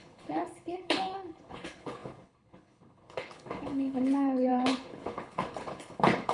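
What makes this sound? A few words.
voice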